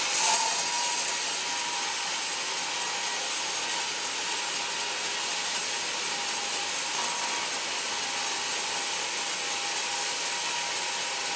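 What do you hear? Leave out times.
Band sawmill blade cutting lengthwise through a partly rotten teak log.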